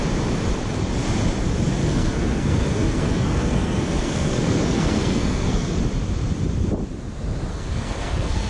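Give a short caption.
Surf breaking and washing up the beach, with wind buffeting the microphone.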